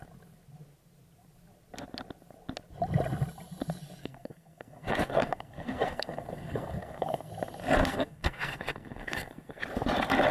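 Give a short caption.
A scuba diver's breathing heard underwater.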